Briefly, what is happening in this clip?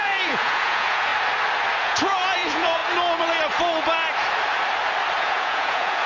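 Stadium crowd cheering loudly and steadily at a try being scored.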